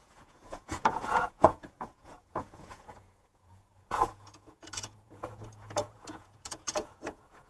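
A screwdriver scraping and clicking against a serpentine belt tensioner and its pulley as it is pried back to work the belt off, with the engine off. The sounds are irregular short clicks and scrapes, the busiest stretch about half a second in.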